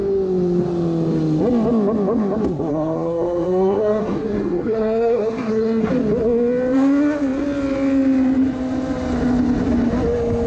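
Motorcycle engine under way at road speed. Its note drops, wavers about one and a half seconds in, climbs again, then holds fairly steady and eases down near the end as the throttle opens and closes.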